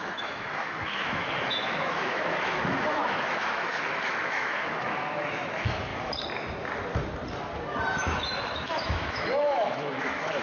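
Celluloid-type table tennis ball clicking off bats and the table in a rally, a quick run of sharp ticks in the second half, over steady background chatter in a sports hall.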